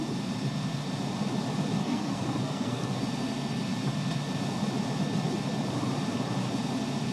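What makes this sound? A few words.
submersible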